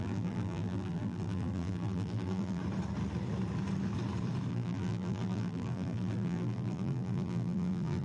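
A steady, unchanging low mechanical drone.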